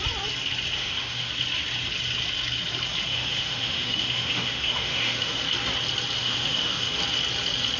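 Faucet running steadily, a thin stream of water splashing into a stainless steel sink.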